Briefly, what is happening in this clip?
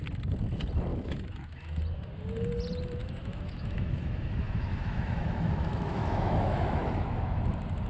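Wind rushing over the microphone and the rumble of a knobby fat bicycle tyre rolling on tarmac, a steady, dense noise while riding along the road.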